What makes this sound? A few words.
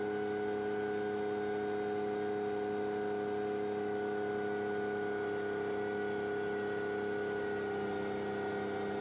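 crane engine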